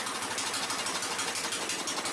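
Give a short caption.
Cast-iron Briggs & Stratton single-cylinder engine running steadily at speed, belt-driving its starter-generator. Its muffler is in need of repair, and its carburettor is worn out and due for a rebuild.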